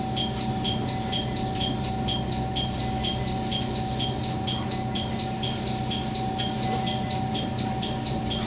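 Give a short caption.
Inside the driver's cab of a diesel express train slowing into a station.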